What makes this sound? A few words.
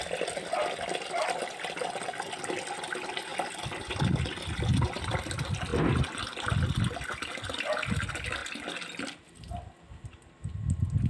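water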